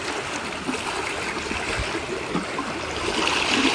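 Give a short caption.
Shallow seawater lapping and sloshing over sand, in uneven washes.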